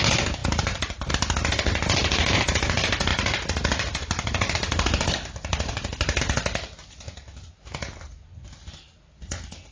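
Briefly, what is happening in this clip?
A budgerigar's wings beating rapidly against a tile floor as it flaps and tumbles about without taking off.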